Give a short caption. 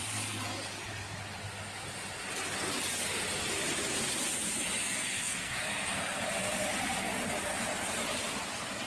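Motor scooters and cars passing one after another on a rain-soaked road, their tyres hissing through the surface water over the engine noise. Each pass swells and fades; there are about five.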